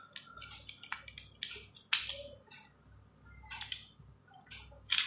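A handful of faint, scattered plastic clicks as a Beyblade ripcord launcher and its ripcord are handled; otherwise near silence.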